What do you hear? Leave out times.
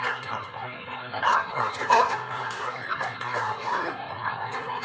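A flock of young Aseel chickens clucking and calling continuously, with crowing among the calls.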